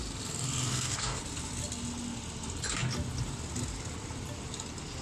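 Crawler excavator working: a steady engine hum with sharp metallic clanks and squeaks from the moving boom and bucket, loudest about half a second in and again about two and a half seconds in.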